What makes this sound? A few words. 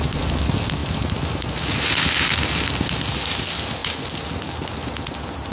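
campfire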